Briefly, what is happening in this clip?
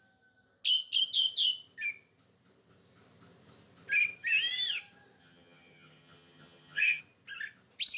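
Orange-headed thrush singing in loud bursts of quick, whistled, sweeping phrases, broken by short pauses.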